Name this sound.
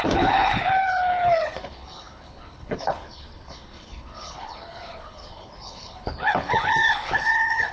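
rooster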